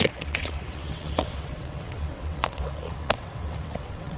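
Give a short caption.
Hands handling small parts and tools.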